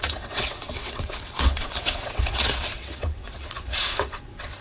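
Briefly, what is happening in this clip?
Cardboard trading-card boxes handled on a padded table mat: a series of light knocks and thumps as a box is taken from a stack, set down and opened.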